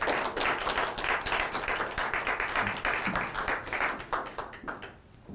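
Applause from a small audience: many hands clapping, dying away about five seconds in.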